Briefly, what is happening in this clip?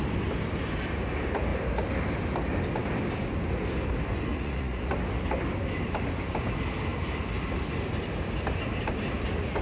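Empty freight wagons (covered hoppers and boxcars) rolling past close by: a steady, loud rumble of steel wheels on the rails, with scattered clicks and clacks as the wheels pass over the rail joints.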